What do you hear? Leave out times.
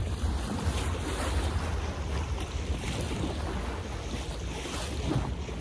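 Water lapping and splashing in small irregular splashes, over a steady wash of water, with wind rumbling on the microphone.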